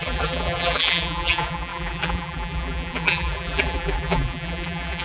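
A handful of sharp, irregular metallic clicks from a hand tool being worked against an outboard motor's gearcase. The loudest comes about half a second in, and smaller ones follow every half second or so.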